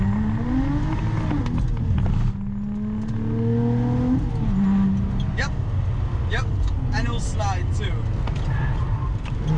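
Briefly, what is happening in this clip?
Supercharged 3.5-litre V6 of a Lotus Exige 380, heard from inside the cabin under hard track driving. The engine note climbs through the revs and drops sharply at each gearshift.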